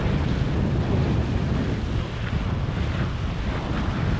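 Strong wind buffeting the microphone as a low, steady rumble, over the rush of sea water along the hull of a sailing yacht under way.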